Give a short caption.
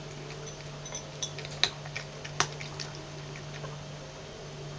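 Cat crunching dry kibble off a ceramic saucer: irregular sharp crunches and clinks of teeth and pellets against the dish, a few ringing briefly, loud enough to sound like chewing bones. A steady low hum runs underneath.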